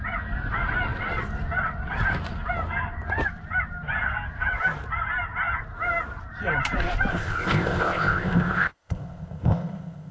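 Snow geese calling, many short high honks overlapping continuously. Near the end the calling cuts off and a single shotgun shot cracks.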